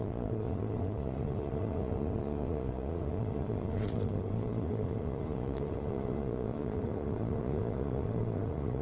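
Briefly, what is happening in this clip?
Steady drone of an airliner's jet engines and airflow heard inside the cabin during flight, with a constant low hum and a few steady tones. A few faint clicks sound now and then.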